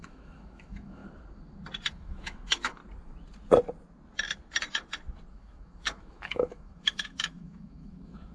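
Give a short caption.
Steel combination wrench clinking on the flange bolts of an Allis-Chalmers D17's belt pulley unit as the bolts are turned in. It makes a scatter of sharp metallic clicks at irregular intervals.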